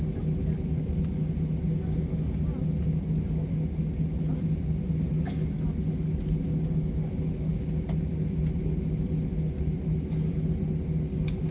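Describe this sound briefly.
Airliner cabin noise during the landing rollout: a steady low rumble from the engines and the wheels on the runway, with a constant hum underneath.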